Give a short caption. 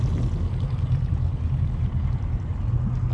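A steady low rumble with scattered sharp clicks.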